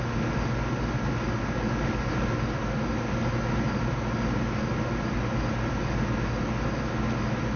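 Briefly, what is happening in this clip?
Steady machine drone with a constant low hum, running evenly without any change.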